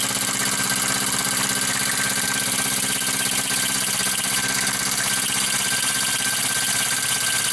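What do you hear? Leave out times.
Small model traction engine running steadily: a constant hiss over a low mechanical hum, with a thin high steady tone throughout.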